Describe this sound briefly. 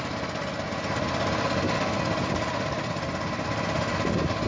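Katinting boat's small single-cylinder engine running steadily under way, loud, with wind and water noise over it.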